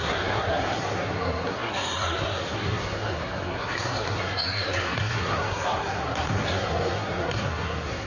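Basketball gym during play: a ball bouncing on the hardwood, a few short high sneaker squeaks, and unclear voices of players and onlookers echoing in the large hall.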